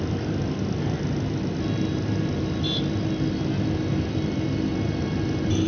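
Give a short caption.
Road traffic at a busy intersection: motorcycle and scooter engines idling and pulling away, a dense steady rumble with a hum.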